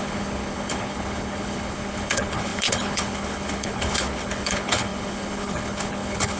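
Light clicks and taps of thin laser-cut wooden kit parts being pushed into their slots and handled on a model plane framework, scattered irregularly, with a cluster of sharper clicks about two and a half seconds in.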